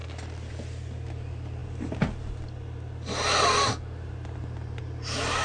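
A man sniffing twice, close to the microphone, each sniff under a second long and about two seconds apart, over a low steady hum.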